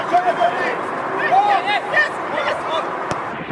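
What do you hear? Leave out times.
Voices shouting and calling during a football match, scattered and overlapping, over steady outdoor background noise.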